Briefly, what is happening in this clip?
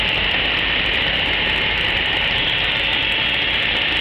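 YS-F foam vacuum compressor machine running, its vacuum pump making a steady, loud, even machine noise with a high whine over it.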